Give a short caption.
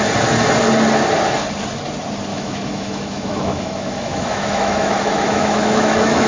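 LG VC2 washer-dryer's inverter direct-drive motor turning the drum fast during the wash, a steady motor hum under the rush of water and a wet double duvet churning in the drum.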